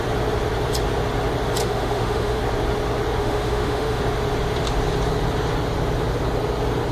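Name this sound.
lighter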